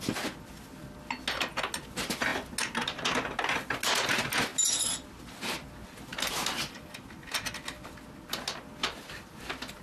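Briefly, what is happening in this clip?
Steel linkage rods, bolts and hand tools clinking and knocking in irregular short clicks as a shifter linkage is fitted and bolted together.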